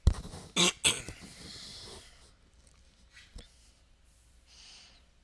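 A man coughing three times in quick succession close to the microphone, about half a second in, then breathing out. A single small click follows later, and another faint breath near the end.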